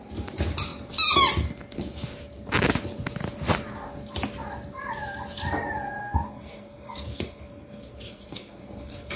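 Papillon puppies playing, with high-pitched squeaks: one loud, shrill, wavering squeal about half a second in, then a few softer wavering squeaks around the middle, among light knocks and scuffles.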